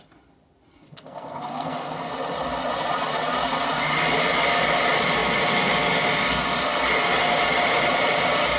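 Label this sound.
lathe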